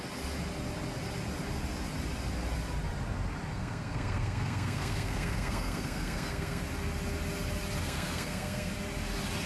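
Compact street sweeper running steadily as it sweeps the wet road, a loud low engine drone with a faint steady hum above it.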